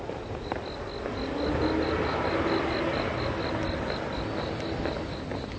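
Night insects chirping: one insect repeats a high-pitched pulse about five times a second, over a steady faint hiss of insects, with a faint low drone swelling in the middle.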